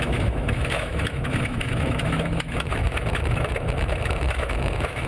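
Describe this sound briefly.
Cabin noise inside a Subaru WRX rally car at speed on a gravel forest stage: the engine running hard and rising and falling in pitch, under constant road roar and a stream of knocks and rattles through the shell. The car is running with its rear suspension broken.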